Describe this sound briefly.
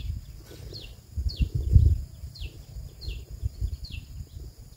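Goats bleating while leafy branches rustle as they are pushed into a wooden goat pen.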